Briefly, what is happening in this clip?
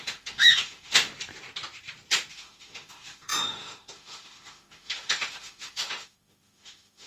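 Paper rustling and tearing in irregular bursts as card envelopes are torn open and the cards pulled out.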